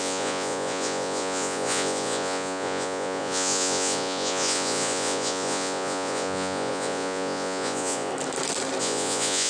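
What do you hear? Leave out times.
A paratha frying in oil on a non-stick tawa over an induction cooktop.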